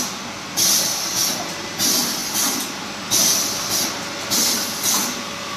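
Twin-head vertical pouch form-fill-seal machine running, with short hisses of air repeating roughly once a second over a steady mechanical clatter as it forms, fills and seals yoghurt pouches.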